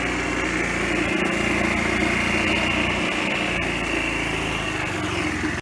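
Golf cart's small engine running steadily, with a high whine above the hum. About five and a half seconds in it cuts off abruptly to a deeper low rumble.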